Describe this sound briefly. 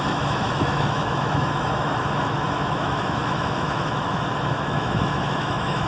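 Fire engines running steadily, their pumps feeding the hose streams: a continuous engine drone under a wash of noise.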